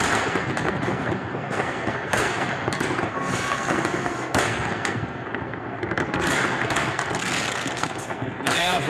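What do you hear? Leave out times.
New Year's Eve fireworks going off all around: rockets and firecrackers banging and crackling without pause, the bangs overlapping densely, with a few whistling rockets gliding in pitch among them.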